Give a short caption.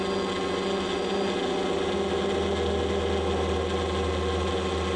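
Quadcopter drone's electric motors and propellers humming steadily as it hovers, picked up by its own onboard camera.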